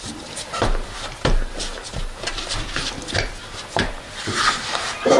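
Hands kneading and pulling apart soft bread dough in a floury plastic bowl: scattered soft pats, slaps and rubbing, the loudest near the end.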